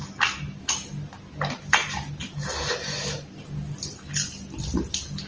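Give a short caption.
Close-miked wet eating sounds: fingers squishing and mixing chicken biryani rice, with chewing and lip smacks, as irregular short clicks and smacks.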